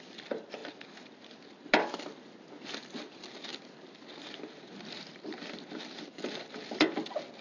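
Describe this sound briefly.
Irregular clicks, taps and scrapes of hand-tool work on bolts up inside a car's wheel well, with a few sharper knocks.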